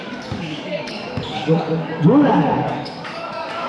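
A basketball bouncing on a concrete court, a few separate bounces in the first second and a half, with voices calling out over it after that.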